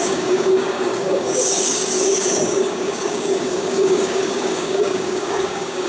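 Oxy-propane cutting torch hissing steadily as it cuts through a steel axle housing, with a constant low tone under the hiss.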